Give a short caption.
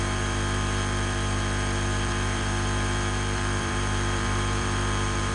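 Steady electrical hum and hiss: several constant tones over an even noise floor, with nothing else happening.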